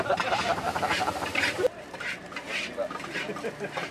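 Nasi goreng being fried in a wok: a metal spatula clatters and scrapes rapidly against the wok over a frying sizzle. About two seconds in this stops abruptly, leaving lighter clinks of dishes and cutlery under background chatter.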